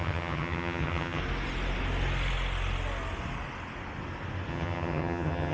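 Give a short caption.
Road traffic.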